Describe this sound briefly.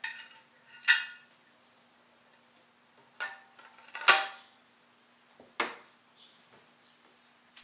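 A hammer striking metal while bicycle headset parts are driven into place.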